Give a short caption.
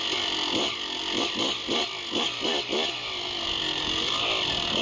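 Suzuki RM250 two-stroke single-cylinder dirt bike engine revving up and down as it is ridden along a trail, its pitch rising and falling with the throttle.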